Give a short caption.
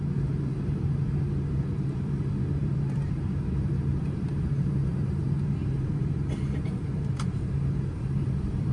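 Boeing 787-10 airliner taxiing, heard inside the cabin at a window seat over the wing: a steady low rumble of engines at taxi power and cabin noise, with a steady low hum running through it.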